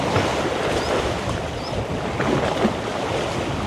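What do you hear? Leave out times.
Strong sea waves washing and splashing against the shore, with wind buffeting the microphone.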